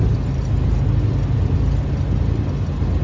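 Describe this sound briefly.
Boeing 737 on its takeoff roll, heard from inside the cockpit: a loud, steady, deep rumble of the engines at takeoff thrust and the wheels on the runway, with a few faint knocks.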